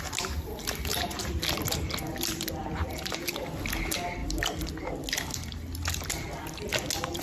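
A hand squeezing and kneading grated coconut in water in a plastic bowl to press out coconut milk: an irregular run of small wet clicks and splashes.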